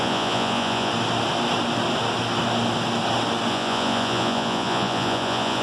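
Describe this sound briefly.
Electric commuter trains at a station platform: a steady rushing noise with a faint, steady low hum underneath.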